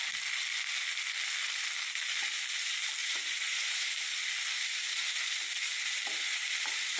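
Oil sizzling steadily as chopped tomatoes and onions fry in a nonstick kadai, with a few soft knocks of a wooden spatula stirring them.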